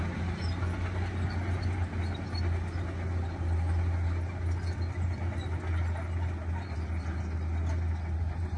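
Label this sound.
diesel engine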